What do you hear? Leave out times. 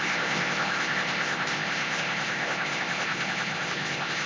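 Saturn microwave oven running on high power with its outer casing off: a steady electrical hum.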